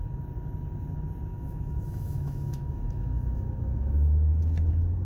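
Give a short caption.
Car cabin road noise.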